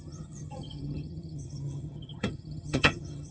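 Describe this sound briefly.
Outdoor country ambience: small birds chirping now and then over a steady high insect drone and a low rumble.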